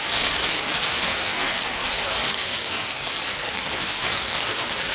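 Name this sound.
packaging machine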